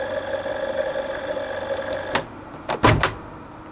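Malfunctioning Magnavox laserdisc player running with a steady hum and whine, which cuts off with a click about two and a half seconds in as the player is switched off, followed by a quick cluster of loud clicks.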